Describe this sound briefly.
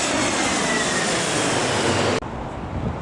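Twin-engine jet airliner on landing approach passing low overhead.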